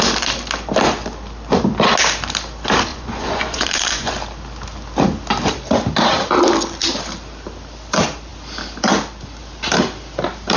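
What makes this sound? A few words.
slime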